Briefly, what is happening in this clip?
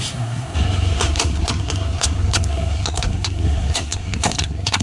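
A car tyre rolling slowly over small objects on asphalt, crushing them with runs of sharp crackles and cracks, over the low hum of the idling car engine. Several separate crushes follow one another with abrupt changes between them.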